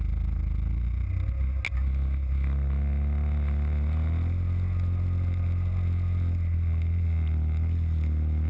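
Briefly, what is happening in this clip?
Yamaha Kodiak ATV's single-cylinder engine running under load along a muddy trail, heard close up from the front bumper as a loud low rumble, its pitch rising and falling with the throttle and dropping briefly several times.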